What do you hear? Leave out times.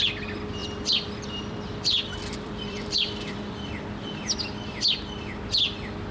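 House sparrows chirping.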